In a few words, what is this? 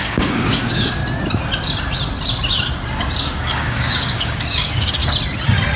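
bird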